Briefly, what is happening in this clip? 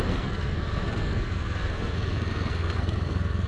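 Honda Rebel 500's parallel-twin engine running steadily as the motorcycle rolls slowly downhill.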